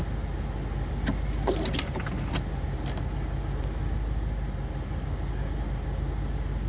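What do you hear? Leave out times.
Steady low rumble of a car's engine and cabin, heard from inside the vehicle, with a few short clicks here and there.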